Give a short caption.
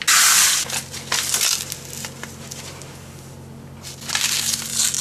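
MRE ration packaging (plastic and foil pouches) being torn open and crinkled by hand in several bouts.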